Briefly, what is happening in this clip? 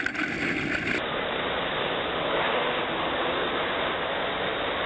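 Winged dirt sprint karts' small engines running hard at racing speed, heard first close up from onboard one kart with wind rushing past.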